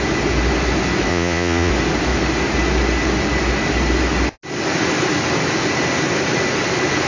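Machinery of a gas-heated french-fries production line running with loud, steady noise and a thin steady high tone. The sound cuts out for an instant about four and a half seconds in, and the deep hum is gone after it.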